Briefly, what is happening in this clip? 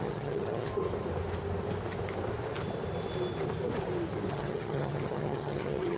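Street ambience heard while walking: indistinct voices over a steady background hum, with scattered small clicks and taps.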